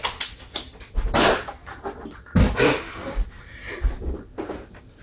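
Quick, breathy puffs of a person breathing hard, with a sudden thud about two and a half seconds in.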